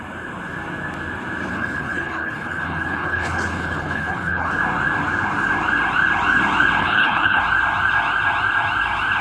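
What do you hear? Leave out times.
Fast-cycling two-tone siren of a MAN turntable-ladder fire engine (SHD 25) on an emergency run, growing steadily louder as it approaches, over the low rumble of heavy truck engines.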